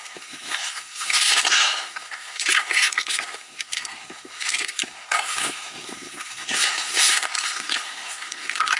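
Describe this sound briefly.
Duck decoys being pulled from a bag and tossed one after another onto a pond: repeated rustling of the bag and dry grass.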